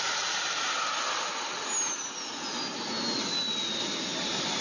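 Jet engine running: a steady loud rush with a high whine that falls in pitch over about three seconds.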